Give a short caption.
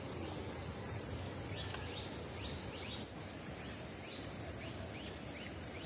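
Insects calling in a steady high-pitched chorus.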